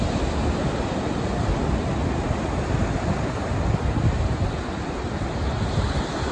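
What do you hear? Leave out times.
Ocean surf breaking and washing up a sandy beach, a steady wash of waves. Gusty wind buffets the microphone with an uneven low rumble.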